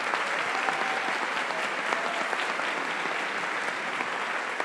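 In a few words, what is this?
applause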